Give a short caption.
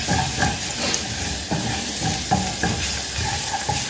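Chopped garlic sizzling in hot oil in a pot as a wooden spoon stirs it, tapping and scraping against the pan. The sizzle slowly dies down.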